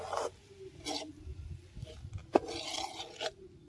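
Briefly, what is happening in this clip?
Metal ladle stirring and scraping thick fried goat's blood against a metal pot.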